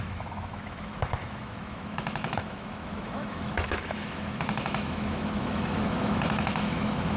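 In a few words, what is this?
machine gun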